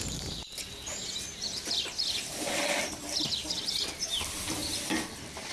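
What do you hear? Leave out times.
Village-yard ambience.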